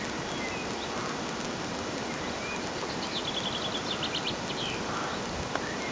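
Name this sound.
birds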